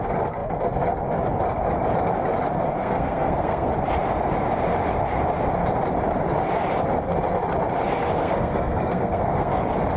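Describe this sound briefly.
Wheeled summer bobsleigh running at speed down the concrete bobsleigh track: a loud, steady rolling rattle of wheels on concrete that holds unbroken through the banked curves.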